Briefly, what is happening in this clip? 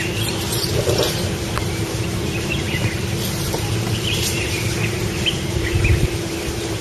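Scattered short bird chirps over a steady outdoor background.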